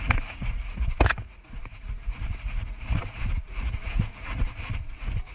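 Footsteps of a person walking briskly on a paved road, picked up by a body-worn action camera as regular low thuds about twice a second, with clothing rustle. A steady high hiss sits behind them.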